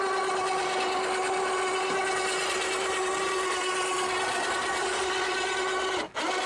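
12-volt electric winch motor running steadily with a high whine, winding its cable to haul a load up a track. It stops briefly near the end and starts straight up again.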